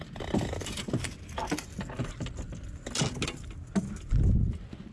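Handling noise as a hooked redfish is held up on the line and unhooked by hand: a busy run of small clicks, knocks and rattles from the fish, hook and tackle. About four seconds in, a low rubbing thump as a sleeve brushes the camera's microphone.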